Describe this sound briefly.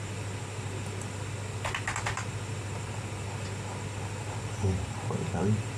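Computer keyboard keystrokes.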